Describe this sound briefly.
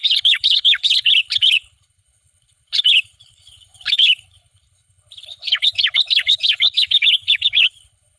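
Sooty-headed bulbul calling.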